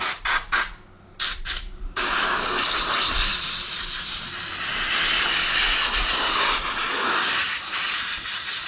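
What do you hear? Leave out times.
Compressed-air blow gun blowing spilled oil off a transaxle casing.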